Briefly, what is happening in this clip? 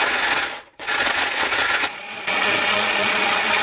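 Orpat 1200-watt mixer grinder pulsed on and off in about seven short bursts while chopping whole dried turmeric in its stainless steel jar.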